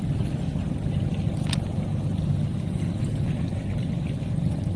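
Steady low drone of a motorboat engine, with a single sharp click under two seconds in.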